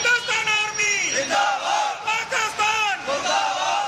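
A crowd of men shouting protest slogans together, one loud shout after another.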